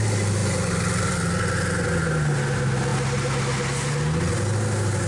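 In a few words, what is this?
car engine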